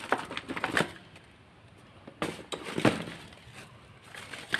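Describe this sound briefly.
Rubbish being rummaged through by hand: plastic bags rustling and crinkling.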